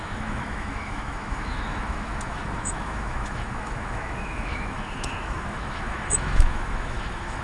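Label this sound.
outdoor ambience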